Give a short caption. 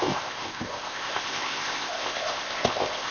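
Water spraying and gushing from a burst, old rusted pipe into a pond.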